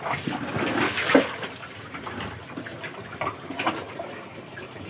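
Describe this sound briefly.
Hands swishing and rinsing okra, green chillies and tomatoes in a plastic basin of water: splashing and sloshing, with small knocks as the vegetables are stirred and lifted.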